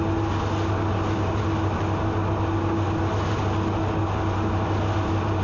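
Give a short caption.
Massey Ferguson 31 combine harvester running under load while cutting oats: a steady, even machine drone, low and heavy, with a few held tones above it that hardly change.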